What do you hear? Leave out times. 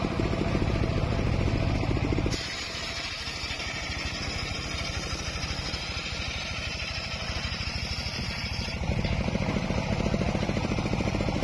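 Homemade circular saw bench ripping acacia planks lengthwise: the large blade runs steadily through the wood over the drone of its engine. The tone of the cutting changes abruptly several times.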